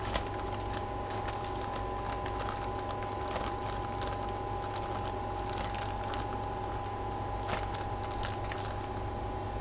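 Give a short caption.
Plastic mushroom grow bag crinkling, with scattered small clicks, as gloved hands handle and open it. Under it runs a steady hum with a high whine.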